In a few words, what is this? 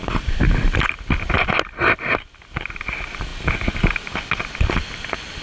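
camera handling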